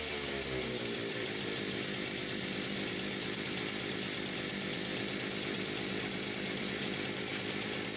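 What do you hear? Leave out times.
Jawa Babetta 210 moped's small single-cylinder two-stroke engine running.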